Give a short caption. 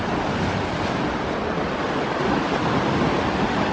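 Sea surf breaking and washing against shoreline rocks, a steady noise with no separate crashes standing out.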